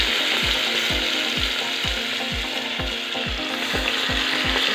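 Marinated mutton and onions hitting hot oil in a pressure cooker and sizzling steadily as they are added by hand: the start of frying the meat in its spice tempering.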